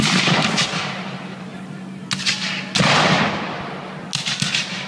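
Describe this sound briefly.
Black-powder gunfire: scattered musket shots and ragged volleys mixed with cannon fire, each report echoing.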